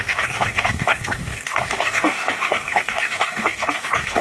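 A hooked barbel (sharptooth catfish) splashing at the water's surface on a taut fishing line, a quick irregular run of small splashes.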